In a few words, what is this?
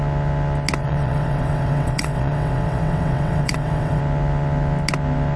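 mouse click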